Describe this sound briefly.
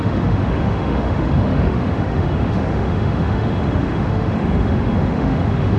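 Steady rush of a thunderstorm's wind and rain, with wind buffeting the microphone.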